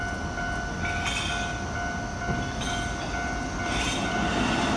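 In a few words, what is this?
level crossing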